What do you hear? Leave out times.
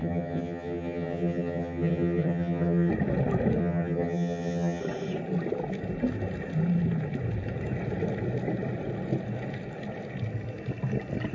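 Underwater sound picked up by a camera in its housing: a steady, muffled rush of water and bubbles.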